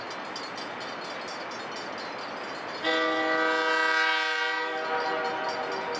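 Air horn of the approaching RS18 diesel locomotive sounding one long chord blast of about two seconds, starting about two and a half seconds in, over the steady noise of the oncoming train.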